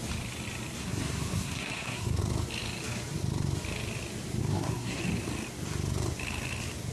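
Domestic cat purring close to the microphone, the low purr swelling and easing with each breath about once a second.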